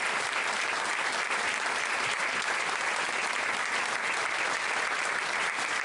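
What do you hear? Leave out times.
Audience applauding steadily as invited guests come forward to the panel, a dense, even clapping that goes on throughout.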